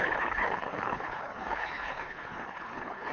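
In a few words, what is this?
ice skates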